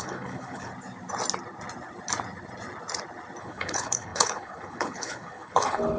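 Water boiling in a stainless steel stockpot, with splashes and clinks as fried chicken feet are dropped in a few at a time. A sharper clatter with a brief metallic ring comes about five and a half seconds in.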